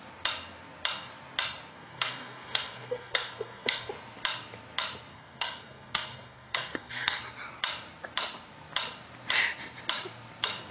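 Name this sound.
metronome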